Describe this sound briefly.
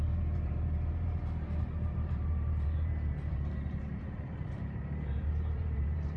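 Enviro400 double-decker bus heard from inside the passenger saloon while it drives: a steady low engine drone mixed with road noise.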